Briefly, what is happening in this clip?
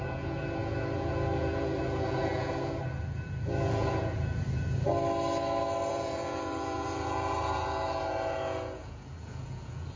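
Horn of a BNSF GE Evolution-series diesel locomotive sounding for a grade crossing: a long blast, a short one.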